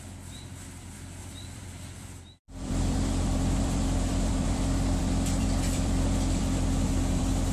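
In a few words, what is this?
hay blower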